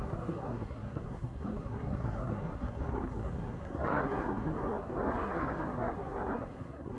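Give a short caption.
Wind buffeting the microphone in gusts.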